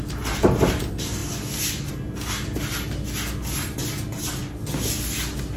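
Silicone spatula stirring and scraping a dry mix of brown sugar, flour, cinnamon and chopped pecans in a bowl: faint scraping and tapping over a steady low hum, with one louder brief sound about half a second in.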